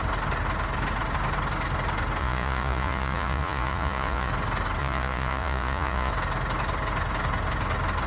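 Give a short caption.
JAC A5 truck's Yuchai YC4EG200 four-cylinder turbodiesel idling steadily.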